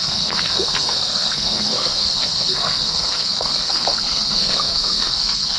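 Steady high-pitched outdoor hiss of the forest hillside, with a few faint scuffs and ticks of footsteps on the ledge.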